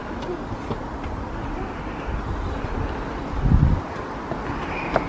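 A pigeon cooing over a steady low outdoor rumble.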